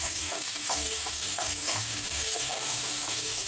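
Pancetta, porcini mushrooms and peas sizzling in hot olive oil in a non-stick frying pan, with a steady hiss, while a wooden spoon stirs them and scrapes against the pan several times.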